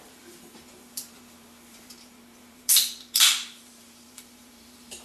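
A carbonated drink can is snapped open about three seconds in: a sharp crack of the pull tab, then a short fizzing hiss as the carbon dioxide escapes.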